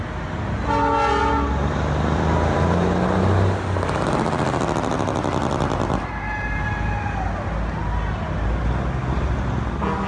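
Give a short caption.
Street traffic: vehicle engines running and passing.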